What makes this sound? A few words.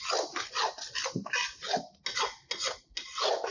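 spatula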